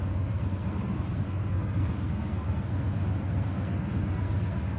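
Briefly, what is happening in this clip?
Steady low rumble of road vehicles running, with a faint steady high-pitched whine over it.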